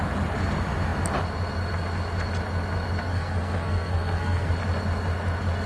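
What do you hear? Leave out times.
Union Pacific yard switcher locomotives' diesel engines running as they pull a train slowly past: a low steady drone with a regular pulsing throb.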